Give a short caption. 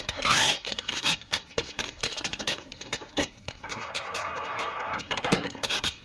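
A run of thuds and knocks with groaning, voice-like sounds between them.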